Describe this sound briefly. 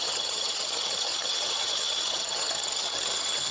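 Electric hand mixer running steadily, its twin beaters whipping two egg whites to a froth in a glass bowl.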